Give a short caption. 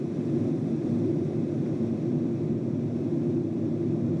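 Steady, loud cabin noise inside a Boeing 777-200 airliner climbing at speed: engine and airflow noise heard at a window seat, unchanging throughout.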